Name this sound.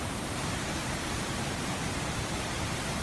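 waterfall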